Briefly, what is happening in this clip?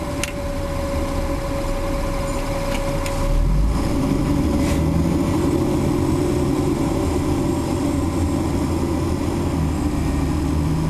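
Fire engine heard from inside its cab while under way.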